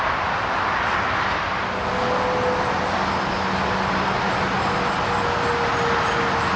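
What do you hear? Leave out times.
Comeng suburban electric train arriving at the platform over a steady loud rush of road traffic.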